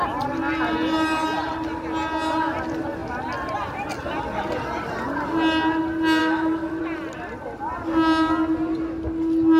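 Horn of a KRL Commuter Line electric train sounding as the train approaches slowly: three long held blasts, the last starting about three-quarters through and running on. Voices of people beside the track come between the blasts.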